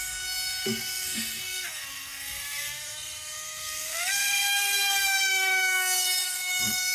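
Motor of a remote-control Su-30 model jet in flight, a steady whine with many overtones. Its pitch drops about one and a half seconds in, holds low, then climbs back up about four seconds in.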